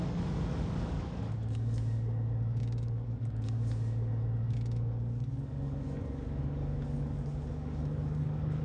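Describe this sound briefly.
Porsche 911 (996) flat-six engine and road and wind noise heard from inside the car at cruising speed.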